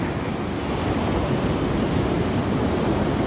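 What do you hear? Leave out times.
Ocean surf breaking and washing up a sandy beach.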